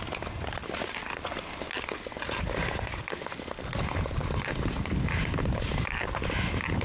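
Ice skate blades on natural river ice: many sharp, irregular clicks and scrapes from the strokes, with wind rumbling on the microphone from about halfway in.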